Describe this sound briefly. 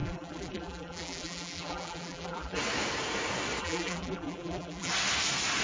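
Factory-floor machinery hum overlaid by three bursts of hissing air, most likely compressed air from a blow gun or pneumatic tool.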